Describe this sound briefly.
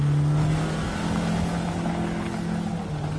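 A Mercedes-Benz E-Class (W210) sedan's engine revving high and held.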